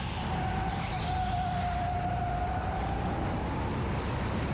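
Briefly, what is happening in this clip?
Racing go-kart running at speed, heard onboard: a steady rumble with a high whine that dips and rises again several times as the kart slows for corners and accelerates out.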